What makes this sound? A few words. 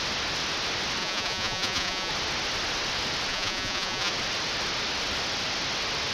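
static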